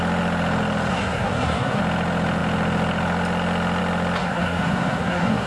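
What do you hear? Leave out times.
A diesel engine idling steadily.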